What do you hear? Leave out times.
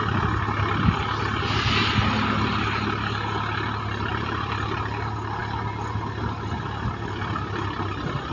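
Sonalika tractor's diesel engine running steadily as it works through a flooded paddy field.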